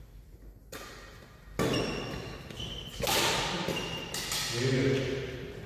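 Badminton rally on a wooden sports-hall floor: a few sharp racket-on-shuttlecock hits, echoing in the hall, the loudest about three seconds in, with brief high shoe squeaks between them. A man's voice speaks briefly near the end.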